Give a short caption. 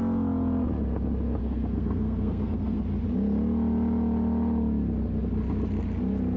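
ATV engine running under throttle, its pitch rising and falling many times as the rider opens and closes the throttle.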